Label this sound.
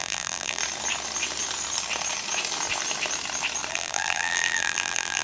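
rooster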